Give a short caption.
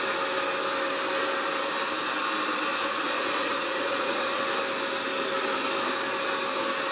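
Hoover FloorMate Edge wet hard-floor cleaner running steadily, its suction motor giving a constant whine as it scrubs and vacuums cleaning solution off a tile floor.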